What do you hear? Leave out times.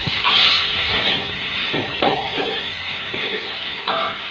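Fern shoots stir-frying in a wok: a steady sizzle.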